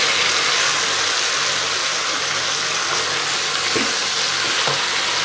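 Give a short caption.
Pork ribs sizzling in hot fat as they brown in a multicooker bowl on its frying setting, with a few light knocks of a plastic spatula against the bowl as the ribs are turned.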